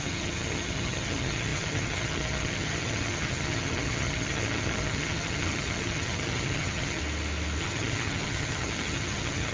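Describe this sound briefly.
Diesel engine of a standing passenger train idling, a steady low hum that does not change in pitch.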